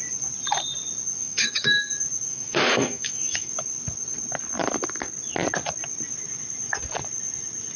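A steady, high-pitched insect trill, with scattered small clicks and knocks and one louder short rustle just under two and a half seconds in.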